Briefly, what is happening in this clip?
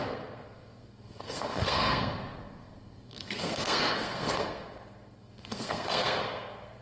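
Karate gi snapping as blocks and punches are thrown in a kata.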